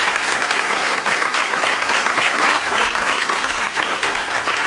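A roomful of people applauding, many hands clapping steadily at once.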